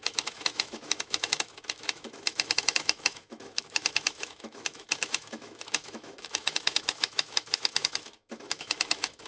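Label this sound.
typewriter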